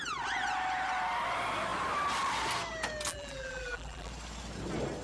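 Emergency vehicle siren sounding over a steady background rumble: a quick sweep up and down in pitch, then held tones that slide down in pitch and stop a little past three and a half seconds in. Voices start shortly before the end.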